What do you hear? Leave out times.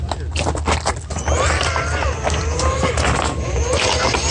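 RC rock crawler's brushless outrunner motor whining, its pitch rising and falling with the throttle as the truck climbs over river cobbles.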